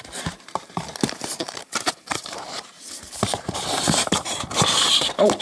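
Scattered clicks, taps and light scrapes of a CD box set's card and plastic packaging being handled, with a rustle about three and a half seconds in, as a black sleeve is turned and a CD in its plastic tray comes into view.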